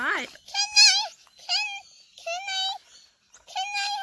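A high-pitched voice making about five short wordless sounds, each around half a second long, the first swooping up and then down.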